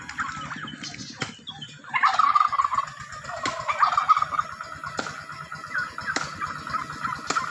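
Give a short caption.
Domestic turkeys calling: a run of quick, repeated calls.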